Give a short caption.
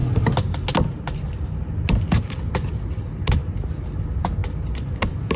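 Large kitchen knife cutting raw goat meat into chunks on a wooden cutting board: irregular knocks of the blade on the board.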